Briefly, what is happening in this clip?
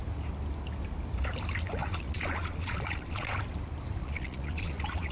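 A dog wading in a shallow stream, its paws splashing and sloshing the water in irregular bursts, with a few sharp clicks and a steady low rumble underneath.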